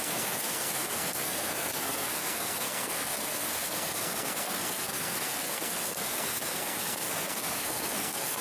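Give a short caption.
Steady rain falling, a dense even hiss with now and then a single louder drop striking close by.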